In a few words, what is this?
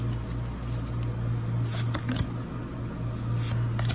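trading cards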